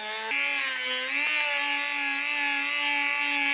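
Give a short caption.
Dremel rotary tool with a cut-off wheel running steadily and grinding into the steel of a disc padlock to cut it off: a high whine over a gritty grinding hiss.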